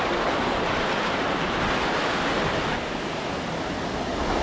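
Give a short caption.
Small waves breaking and washing through the shallows, with wind buffeting the microphone.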